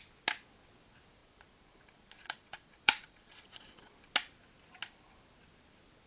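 Hard plastic clicks and snaps from a Jazwares Micro Galaxy Squadron Inquisitor Transport Scythe toy ship as its parts are moved by hand: about seven separate sharp clicks, the loudest about a third of half a second in and again about three seconds in.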